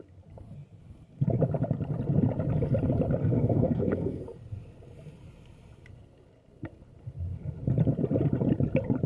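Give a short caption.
Scuba diver breathing underwater through a regulator.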